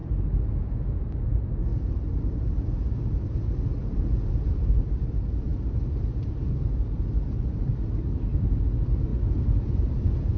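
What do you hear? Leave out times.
Steady low rumble inside a car's cabin while driving through a downpour: tyre and road noise with rain on the car.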